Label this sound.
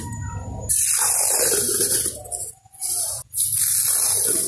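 tape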